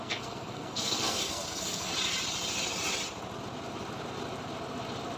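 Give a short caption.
Homemade engine-driven circular saw bench ripping a hardwood log lengthwise.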